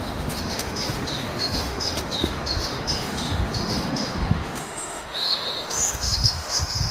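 A small songbird singing a long series of short repeated high notes, about three a second, then a higher, quicker warbling phrase near the end. Soft footsteps on a muddy woodland path sound underneath.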